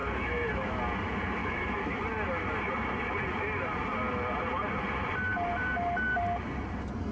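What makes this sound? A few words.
CB radio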